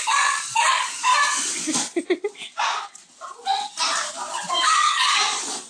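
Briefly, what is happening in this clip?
Several small dogs barking and yapping rapidly and almost without a break at a remote-control toy car, high-pitched and agitated, with a couple of brief lulls.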